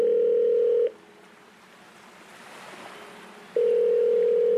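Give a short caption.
Telephone call tones.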